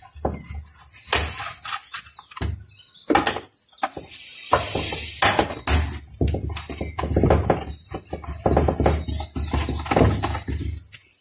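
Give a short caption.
Irregular clicks, knocks and short scrapes of a screwdriver and plastic chainsaw parts handled on a metal workbench as the chainsaw's starter cover is unscrewed and lifted off.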